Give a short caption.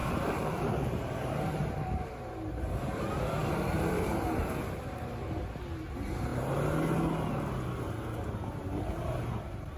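Lada Niva engine revving.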